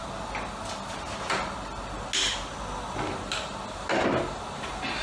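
Four separate sharp kitchen clicks and knocks, about a second apart, with the last one the loudest, about four seconds in. They come from working the gas stove's controls and pressing the range hood's switch.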